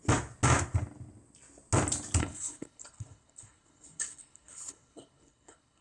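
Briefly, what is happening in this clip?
A child chewing a mouthful of raw apple close to the microphone.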